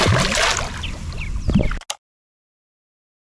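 A channel catfish tossed back into the lake, hitting the water with a splash followed by water sloshing that dies away. The sound cuts off to dead silence a little over one and a half seconds in.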